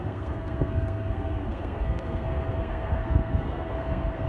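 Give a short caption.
Twin-engine jet airliner on short final approach to land, its engines giving a low steady rumble with a thin steady whine above it.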